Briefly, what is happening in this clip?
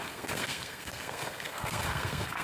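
Footsteps through forest undergrowth and dead ferns.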